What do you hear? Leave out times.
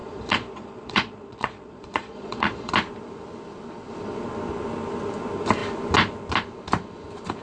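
Knife slicing green onions on a plastic cutting board.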